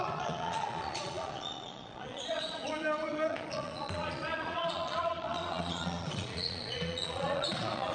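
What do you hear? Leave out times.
Live basketball game in a large, mostly empty indoor hall: the ball bounces on the hardwood floor while players and coaches shout and call out. The voices and bounces go on almost without a break.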